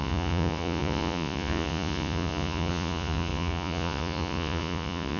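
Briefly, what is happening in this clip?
London Underground 1973 Stock tube train running into the platform and braking.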